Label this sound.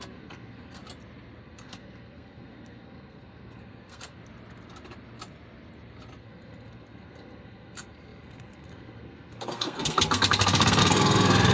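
boat engine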